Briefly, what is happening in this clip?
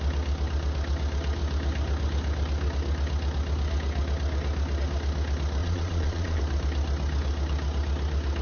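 A vehicle engine idling close by with a steady low throb.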